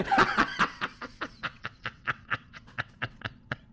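Laughter: a loud burst that trails off into short, breathy laughs, about four a second, fading out near the end.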